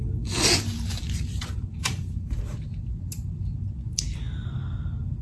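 A paper napkin rustling as it wipes the mouth and hands. The loudest rustle comes under half a second in, followed by a few short soft clicks, all over a steady low hum.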